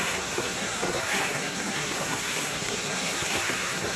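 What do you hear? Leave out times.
Motorboat engine running with a steady hum, mixed with wind buffeting the microphone and water splashing.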